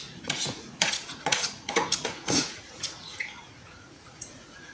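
Close-miked eating sounds: a spoon clicking and scraping in a bowl and mouth smacks as pancit noodles are chewed, in irregular soft clicks that thin out near the end.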